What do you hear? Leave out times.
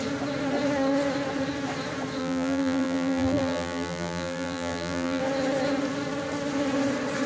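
Many honeybees buzzing together in a steady, layered hum at a hive entrance under attack by ants, swelling now and then as more bees take to the air.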